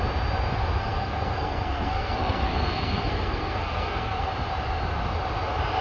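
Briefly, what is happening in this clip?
Jet airliner engines running.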